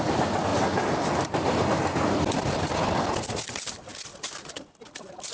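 Dense rustling and crackling of dry leaves, twigs and brush, loud for about four seconds, then thinning into scattered snaps and crackles as a snake hook is worked through the brush pile.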